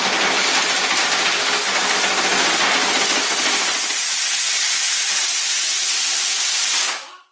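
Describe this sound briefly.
Cordless drill spinning a rotary chimney-cleaning rod and brush inside a stovepipe.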